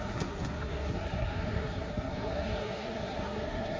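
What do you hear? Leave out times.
Steady low drone of a distant engine.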